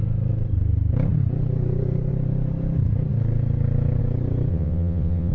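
Motorcycle engine running steadily at low speed in slow traffic, with a brief dip and recovery in engine pitch about a second in and another about two and a half seconds in.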